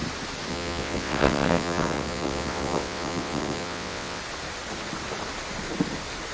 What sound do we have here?
Chuva e natureza
Som da chuva na floresta, trovões e pássaros cantando.
birds, forest, nature